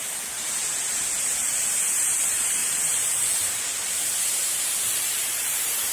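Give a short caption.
Tall waterfall's falling water making a steady, hissing rush that never lets up.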